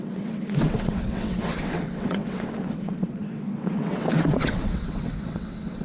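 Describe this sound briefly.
Handling noises from a spinning reel and surf-casting rod.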